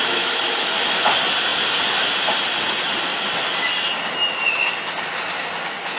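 Electric train running, its wheels clacking a few times over rail joints, with a brief high wheel squeal in the second half as the sound slowly fades away.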